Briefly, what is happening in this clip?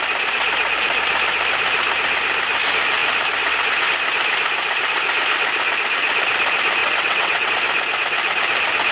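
Corded reciprocating saw running steadily, its blade shaking a screened dirt-sifter box loaded with rock and soil, giving a fast, even rattling buzz.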